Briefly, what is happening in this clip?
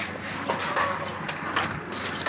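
Children's bicycles with training wheels rolling over a concrete street, with scattered clicks and rattles.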